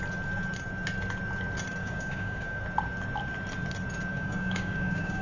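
Steel spoon scraping and pressing blended corn pulp against a stainless steel mesh strainer, with scattered light metallic clicks as the spoon knocks the mesh and rim.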